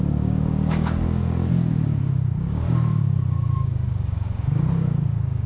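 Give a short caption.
Bajaj Boxer's single-cylinder four-stroke engine running at road speed, its note rising and falling repeatedly with throttle changes.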